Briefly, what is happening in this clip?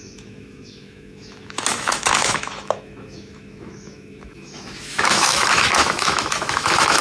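Packaging of a muesli pouch crinkling and rustling as it is handled and opened by hand.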